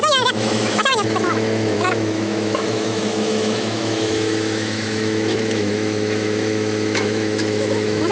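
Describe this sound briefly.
Mini excavator's diesel engine running at a steady speed, a constant low drone.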